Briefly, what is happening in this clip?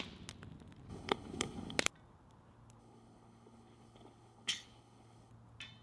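Wood fire crackling.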